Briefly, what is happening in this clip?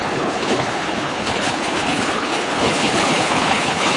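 New York City subway train running at speed, heard from inside the car.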